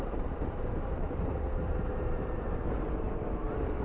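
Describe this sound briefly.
Motorcycle engine running at road speed under heavy wind and road rush on the microphone.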